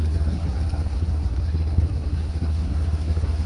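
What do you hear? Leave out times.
A low steady rumble, with a colored pencil shading back and forth on paper.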